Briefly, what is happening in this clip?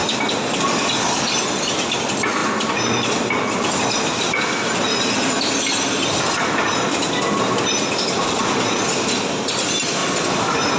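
Factory noise from automatic cutlery rolling machines running: a dense, continuous metallic clatter full of sharp clicks and knocks.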